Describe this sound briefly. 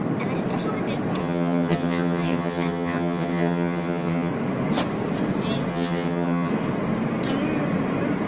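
Steady airliner cabin noise at cruise: the even rumble of engines and airflow heard from inside the cabin.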